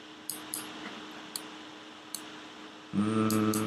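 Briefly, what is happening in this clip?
Scattered sharp clicks of a computer mouse and keyboard, a dozen or so spread irregularly, over a faint steady electrical hum.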